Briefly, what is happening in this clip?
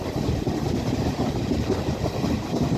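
Sri Lankan Class S12 diesel multiple unit train running at speed, its wheels clattering over the rails in a steady stream of knocks. It is heard from an open door of the carriage, so the rush of air is mixed in with the running noise.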